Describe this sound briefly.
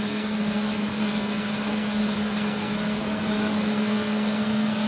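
New Holland FR9060 forage harvester chopping standing maize through a Kemper 460 header, running together with the Fendt tractor and silage trailer alongside it, with a steady mechanical drone carrying one unchanging hum.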